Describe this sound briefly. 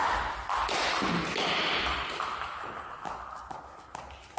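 Table tennis rallies: the ball clicking sharply off the bats and bouncing on the table in quick runs of hits, a few rallies in turn.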